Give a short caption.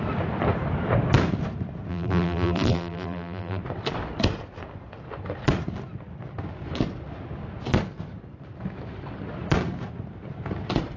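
Aerial fireworks display.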